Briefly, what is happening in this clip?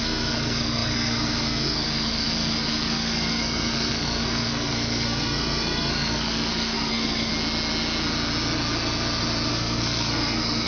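Portable sawmill's engine running steadily at constant speed, with no break or change in level.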